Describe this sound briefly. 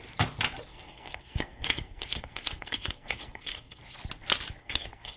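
A deck of cards being shuffled by hand: a quick, irregular run of papery flicks and slaps.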